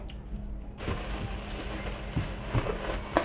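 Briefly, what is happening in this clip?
Plastic bag crinkling and rustling as hands work inside it, with a couple of sharp clicks just before the rustling starts.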